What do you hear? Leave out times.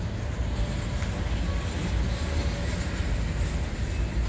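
Empty steel coal hopper cars of a freight train rolling past, a steady low rumble of wheels on the rails.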